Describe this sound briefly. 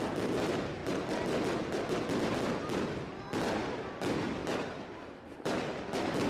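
Fireworks display.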